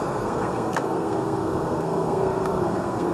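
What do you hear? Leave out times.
Steady low outdoor rumble, like distant traffic, with a few light clicks from handling a spinning reel.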